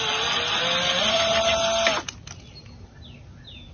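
Red cordless drill running as it drives in a license-plate screw; its motor whine rises in pitch and then stops about two seconds in. Faint bird chirps follow.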